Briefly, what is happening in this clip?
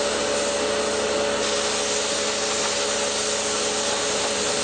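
Kärcher K2 electric pressure washer running steadily, its motor whine held at a constant pitch under the hiss of the water jet from the lance as the snow foam is rinsed off the car.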